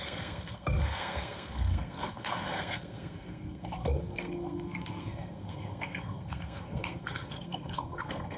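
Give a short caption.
A beagle eating from a bowl.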